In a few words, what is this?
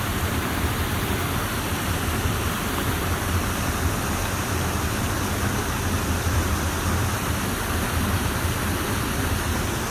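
ambience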